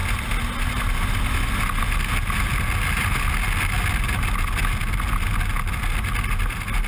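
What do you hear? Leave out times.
Suzuki V-Strom 650's V-twin engine running steadily at road speed under the rushing noise of riding.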